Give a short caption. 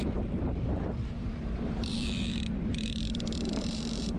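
Jet ski engine running under way, a steady low drone, with wind buffeting the microphone.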